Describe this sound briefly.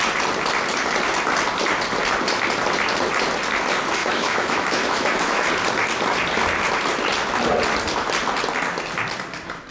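A small audience of a few dozen people applauding.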